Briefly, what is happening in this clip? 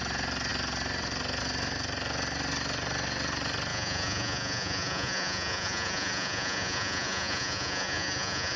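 Borewell drilling rig boring into the ground.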